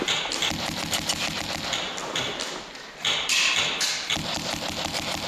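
MTW Wolverine HPA airsoft rifle firing two fast strings of sharp shots, about seven a second. The first begins about half a second in and lasts about two seconds; the second comes near the end.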